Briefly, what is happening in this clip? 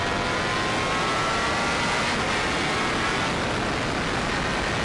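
Ducati Panigale V4 SP's 1103 cc V4 engine accelerating hard through the gears, the revs climbing again and again and dropping back at each quickshifted upshift.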